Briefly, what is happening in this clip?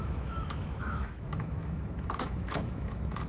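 Plastic and metal hose fittings being screwed and snapped onto an electric pressure washer's water inlet and outlet: a few scattered sharp clicks and taps over a steady low background rumble.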